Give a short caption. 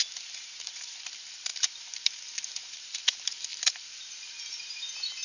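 Scattered light crackles and clicks of a cardboard sheet and duct tape being handled.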